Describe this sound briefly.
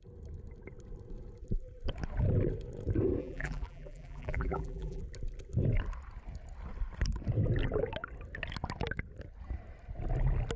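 Water sloshing and gurgling against the camera, with irregular knocks and splashes over a steady hum.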